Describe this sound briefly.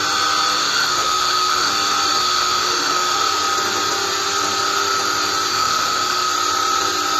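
Mini CNC wood turning lathe cutting a wooden makeup brush handle: a steady machine whine with the hiss of wood being cut.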